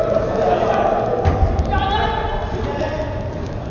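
Five-a-side football being played in an indoor hall: players' indistinct shouts and calls, with one dull thud of the ball being struck about one and a half seconds in.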